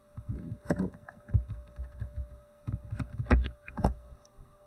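Computer keyboard being typed on: irregular keystroke clicks with dull thumps, in two clusters, about a second in and again around three to four seconds in. A faint steady electrical hum runs underneath.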